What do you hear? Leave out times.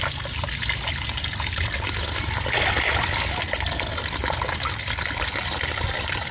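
Carabao (water buffalo) urinating: a long, steady stream of liquid trickling and splashing down.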